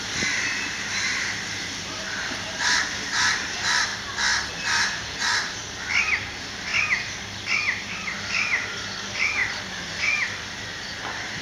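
Bird calls: a run of about six harsh calls about half a second apart, followed by about six shorter, higher, arched notes a little under a second apart.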